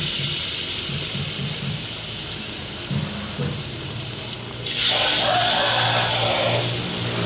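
Corn fritter batter sizzling as it deep-fries in hot oil in a wok. The sizzle eases off in the middle, then swells sharply about five seconds in as a second spoonful of batter goes into the oil.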